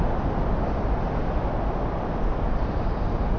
Vila Franca de Xira, Portugal - tube resonance
recorded inside a metallic ventilation tube while the train passes by. recorder:M-audio Microtrack+ Canford Audio MS preamp, microphone Akg- blue line with hyper cardioid capsule
11 April, 16:47